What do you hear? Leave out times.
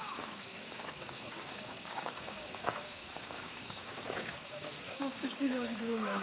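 Summer cicadas in the forest trees, droning in a loud, steady, high-pitched chorus that does not let up.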